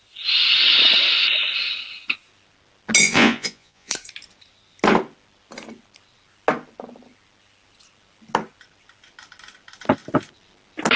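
A hiss lasting about two seconds, then a scattered series of sharp clicks and clinks as small hard objects, vape gear and tools, are handled and set down, about nine in all.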